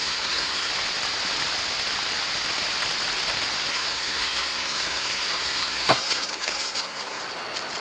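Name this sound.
rain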